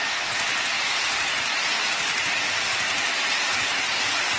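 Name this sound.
model train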